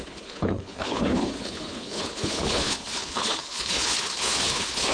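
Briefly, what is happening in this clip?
Objects being handled and rummaged through: irregular rustling and crinkling with scattered knocks and clunks.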